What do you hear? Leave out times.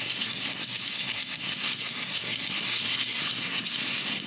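Arc welding.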